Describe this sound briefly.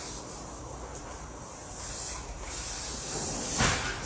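Hands rubbing and smoothing a rolled-out sheet of sugar paste on a silicone mat: faint, soft brushing and rubbing.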